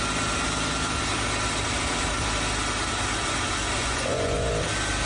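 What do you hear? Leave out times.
Jeep Wrangler JK's V6 engine idling steadily.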